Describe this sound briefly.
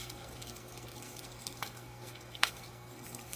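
Water running steadily from a garden hose used to bathe a dog, a continuous hiss over a low steady hum.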